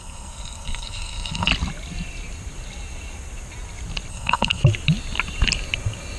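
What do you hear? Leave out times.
Sea water sloshing and gurgling around a camera bobbing at the surface, dipping under and back out.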